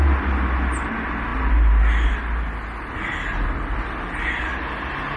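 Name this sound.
bird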